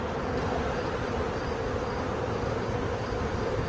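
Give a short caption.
Honeybees buzzing around a beehive in a steady hum.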